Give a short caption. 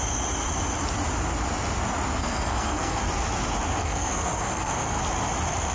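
Insects, crickets or cicadas, keeping up a steady high-pitched drone in several tones, over a low rumble.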